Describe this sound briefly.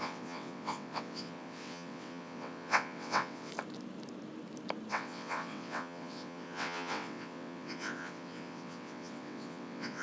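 Metal knife and fork clinking and scraping against a porcelain plate as grilled chicken with melted cheese is cut apart, in irregular sharp clinks over a steady low background hum.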